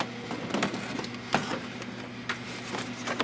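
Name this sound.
headlight clips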